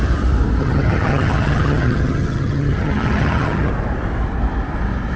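Road traffic passing along a seaside avenue: steady loud noise with a heavy low rumble, swelling slightly in the middle.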